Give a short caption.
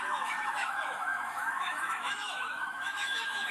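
Emergency vehicle siren sounding loudly, a fast warble mixed with slower rising and falling sweeps.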